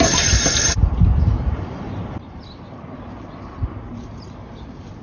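Water running from a tap, cut off abruptly about half a second in, then some low handling noise and a quiet room.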